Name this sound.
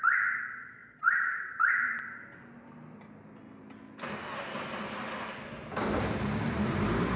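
car engine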